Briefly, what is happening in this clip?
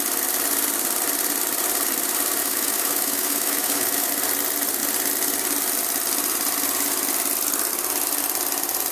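Industrial embroidery machine stitching gold thread into fabric, its motor and needle running at a steady speed without a pause.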